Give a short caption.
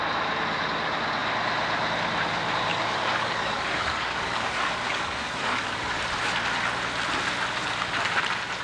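Heavy dump truck's diesel engine running as the truck rolls slowly on wet pavement, with a steady hiss over it.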